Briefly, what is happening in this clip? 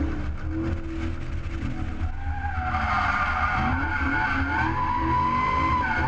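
Toyota Supra drift car's engine revving up and down while its tyres squeal through a long slide.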